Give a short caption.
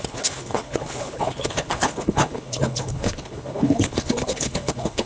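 Irregular clicks, knocks and scrapes of a plastering trowel working mortar in a metal wheelbarrow, with a bird calling a few times in the later part.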